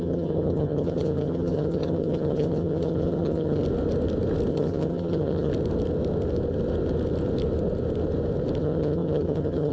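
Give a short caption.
Steady rush of wind and wet-road noise from a 125cc Honda motorcycle cruising at speed in heavy rain, with its engine running underneath.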